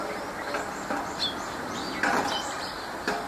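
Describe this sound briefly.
Eurasian tree sparrows chirping.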